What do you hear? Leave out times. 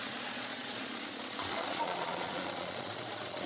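Industrial wood chipper line running, its electric drive motors and chip conveyors giving a loud, steady machine noise.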